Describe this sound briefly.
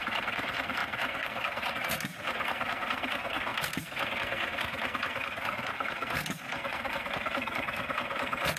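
John Deere Model E 1½ hp single-cylinder hit-and-miss engine running with no belt on its flywheel pulley.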